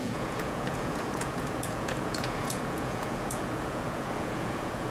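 A handful of light, sharp clicks and ticks, about eight spread over the first three and a half seconds, over a steady faint hiss.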